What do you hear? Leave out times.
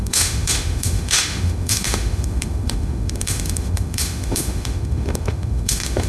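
Wood campfire crackling in an open fire pit.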